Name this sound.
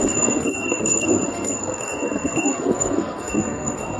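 bell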